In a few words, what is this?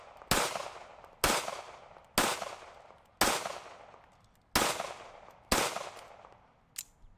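pistol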